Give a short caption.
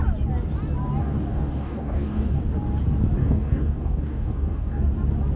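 Passenger ferry's engine giving a steady low drone, with people talking indistinctly in the background.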